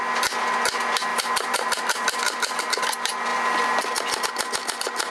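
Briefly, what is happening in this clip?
Kitchen knife chopping vegetables for a mirepoix (onion, carrot, celery) on a cutting board.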